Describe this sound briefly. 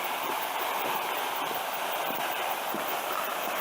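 Rushing water of a small creek waterfall cascading over rock ledges, a steady hiss that grows gradually louder as it is approached.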